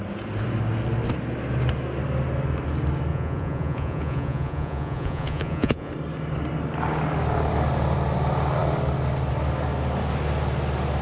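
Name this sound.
chainsaw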